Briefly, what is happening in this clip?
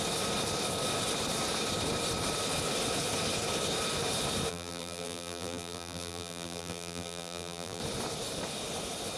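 Jet engine noise on an aircraft carrier flight deck: a steady rush with a high whine, changing abruptly in level and pitch a few times.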